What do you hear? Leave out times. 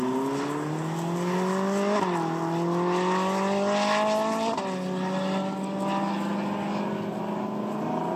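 Sports car engine accelerating hard through the gears: its pitch climbs.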